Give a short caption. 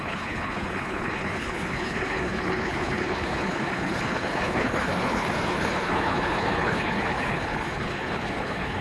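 Transport for Wales passenger multiple unit passing along the platform line.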